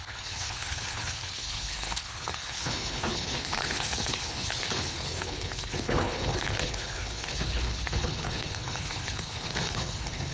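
Vegetables, spices and egg frying in hot oil in a pan, sizzling steadily, louder from about half a second in, with scattered sharp clicks.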